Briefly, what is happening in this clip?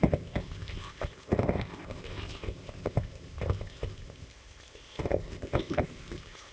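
Kayak paddling on calm sea: irregular splashes and water lapping against the hull, with wind rumbling on the deck-mounted microphone.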